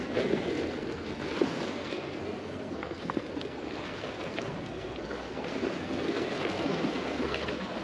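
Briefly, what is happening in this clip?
Sea water washing and lapping among shoreline rocks: an uneven rush of water noise that swells and eases.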